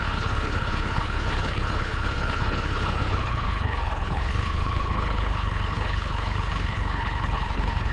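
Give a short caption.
1998 New Flyer C40LF transit bus's compressed-natural-gas engine idling steadily.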